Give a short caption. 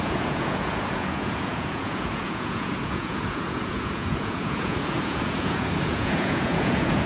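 Ocean surf breaking and washing up a sand beach: a continuous rush of water that swells and eases as successive waves come in.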